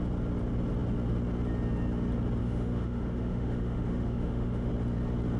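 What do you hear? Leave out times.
Steady cabin noise inside a 1990 Toyota 4Runner driving on snow: the heater blower running on high, with engine and tyre noise underneath. It is loud, with a steady hum that does not change in pitch.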